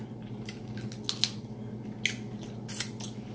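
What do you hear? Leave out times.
Close-up wet mouth sounds of eating sauced seafood: smacking and chewing on shrimp and crab meat.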